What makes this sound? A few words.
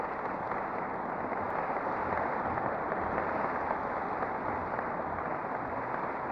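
audience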